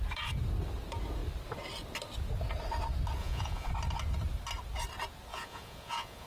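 Sharp metallic clicks and clinks of a metal canteen cup and its folding handle being handled, about a dozen light ticks spread over several seconds, over a low rumble of wind on the microphone.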